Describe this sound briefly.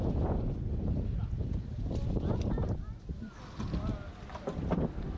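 Wind buffeting the microphone, a steady low rumble.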